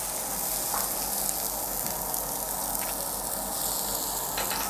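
Thick leaf squid sizzling on a WMF grill plate: a steady frying sizzle with a few faint crackles.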